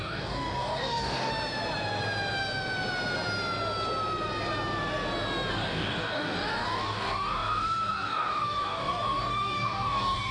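Emergency vehicle sirens wailing, at least two overlapping: each rises quickly in pitch, then falls slowly.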